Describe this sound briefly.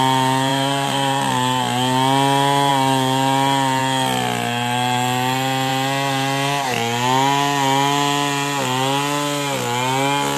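Two-stroke chainsaw running at full throttle as it cuts into the trunk of a standing mindri tree. Its pitch dips briefly several times under the load of the cut and recovers.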